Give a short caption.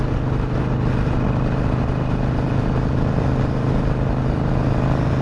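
Motorcycle engine running steadily at a constant cruising speed, heard from the rider's seat together with a rush of wind and road noise. The engine note holds even.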